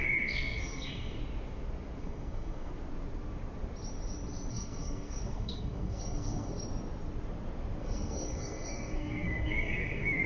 Berlin Bürknerstr., backyard window - blackbird, aircraft
quiet evening, it's cold, a blackbird is singing, an aircraft is passing by
(SD702, S502ORTF)
Berlin, Germany, 3 May 2017